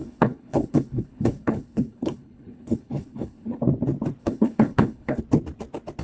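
Kitchen knife chopping garlic on a plastic cutting board: a quick, uneven run of knocks, several a second.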